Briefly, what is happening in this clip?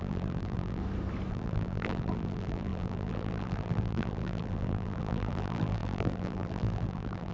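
A boat's engine running with a steady low hum, under wind buffeting the microphone and the wash of waves against the hull.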